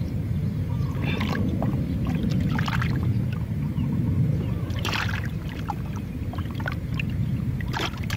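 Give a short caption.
Hands groping and scooping in a small hole of muddy water, with scattered wet splashes and squelches over a low steady rumble.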